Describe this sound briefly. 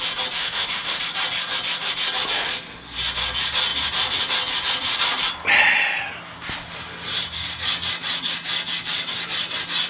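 Wire wool rubbed briskly back and forth over a Jaguar Mk2's chrome bumper: a fast, continuous scratchy scrubbing that stops briefly a few times. It is the worn, damaged chrome being scrubbed with wire wool to clean it up.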